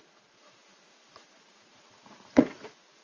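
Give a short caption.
Paper and tape being handled over a wooden desk: a few faint rustles and taps.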